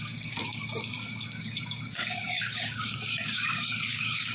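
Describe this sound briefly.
A little cooking oil crackling as it heats in a steel kadai over a gas burner.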